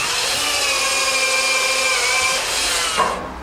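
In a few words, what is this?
electric drill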